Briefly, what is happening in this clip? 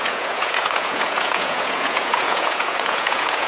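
Light rain falling on a pond, a steady patter peppered with many separate drop ticks.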